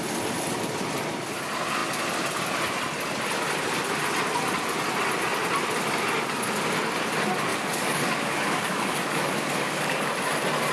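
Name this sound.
train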